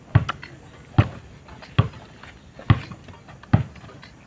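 A basketball dribbled on a packed-dirt court: sharp bounces a little under a second apart, about seven in all.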